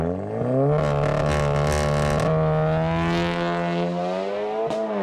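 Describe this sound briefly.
Stage 3 VW Golf 7R's turbocharged 2.0-litre four-cylinder, with a Turbo Technics V5 turbo and 76 mm turbo-back exhaust, accelerating hard away.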